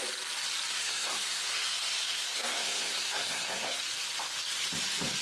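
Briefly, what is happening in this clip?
Bacem tofu and tempeh frying in hot oil in a non-stick frying pan: a steady sizzle with scattered taps and scrapes of the spatula as the pieces are moved.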